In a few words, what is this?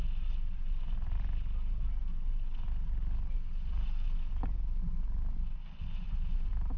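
wind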